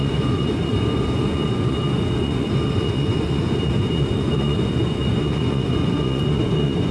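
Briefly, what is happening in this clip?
Cabin noise of an ATR turboprop airliner on descent approach.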